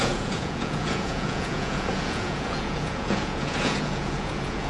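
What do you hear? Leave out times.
Container top lifter's diesel engine running steadily under load as it sets a large container down onto a flatbed truck trailer, with a few sharp knocks from the container handling, mostly in the first two-thirds.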